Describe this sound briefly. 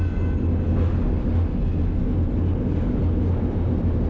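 Freight train rolling along the rails, heard from aboard a car: a steady, heavy low rumble.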